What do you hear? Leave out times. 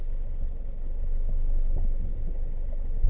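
Muffled underwater sound through a camera's waterproof housing: a steady low rumble with a faint constant hum.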